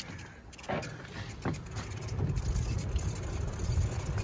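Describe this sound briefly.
Footsteps on a grassy, sandy track under a low, gusting rumble of wind on the microphone.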